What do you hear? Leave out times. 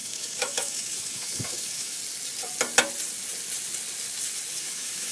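Marinated chicken chunks sizzling loudly on an oiled Blackstone flat-top griddle.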